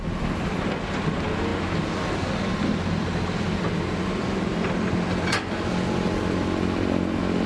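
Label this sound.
excavator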